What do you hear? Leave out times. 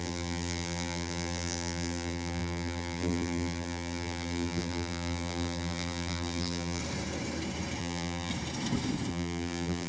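Rice combine harvester's diesel engine running steadily under load as the machine cuts through standing rice.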